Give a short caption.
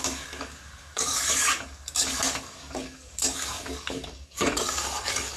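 A spatula stirring chicken pieces in masala in a kadai, with repeated scrapes along the pan and knocks against its sides.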